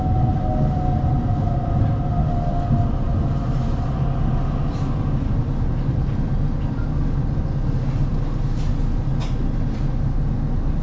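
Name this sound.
metro train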